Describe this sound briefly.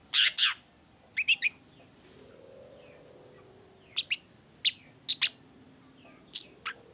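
Long-tailed shrike (cendet) singing: rapid runs of short, sharp chattering notes in bursts, separated by pauses and single scattered notes.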